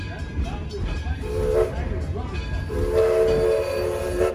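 Steam locomotive whistle sounding a chord of several notes: a short blast, then a longer one, over the low rumble of the moving train.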